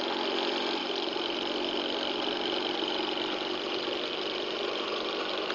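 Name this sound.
Stirling engine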